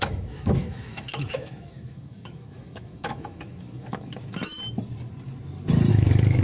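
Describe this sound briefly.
Steel combination wrench clinking against the tie rod end's castle nut as the nut is worked, a series of sharp, irregular metal clinks.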